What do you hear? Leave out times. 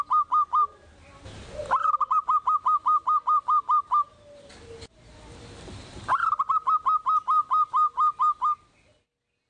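Zebra dove (perkutut) singing loudly.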